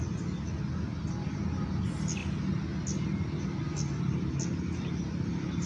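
Steady low wind noise buffeting the microphone, with short high chirps repeating a little more than once a second.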